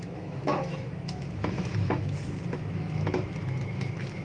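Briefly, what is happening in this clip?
Scattered soft taps and scrapes of bread and a spatula against a non-stick frying pan as a toasted sandwich is closed and turned over, about ten irregular knocks in all, over a steady low hum.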